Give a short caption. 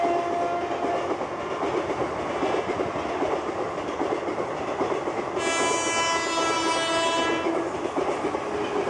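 Electric locomotive horns of a WAP-4 express and a WAG-7 freight engine blaring.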